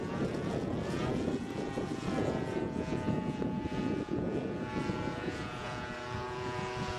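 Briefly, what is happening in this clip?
A Seagull Edge 540 model aerobatic plane's 26cc petrol engine and propeller droning overhead in flight.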